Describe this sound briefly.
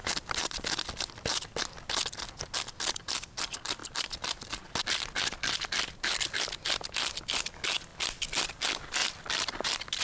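Toothed plastic fish scaler scraping the scales off a large fish.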